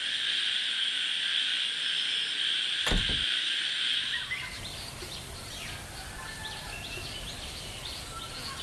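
Steady drone of night insects such as crickets, broken by one sharp knock about two and a half seconds in. Midway the drone gives way to the scattered chirping of morning birds.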